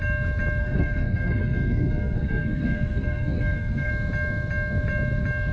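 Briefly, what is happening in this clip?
Grade crossing warning bell ringing as one steady high tone over a low rumble while a VIA Rail passenger train approaches.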